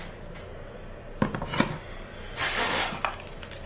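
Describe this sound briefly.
Hands handling small cardboard boxes and a stack of trading cards on an aluminium case.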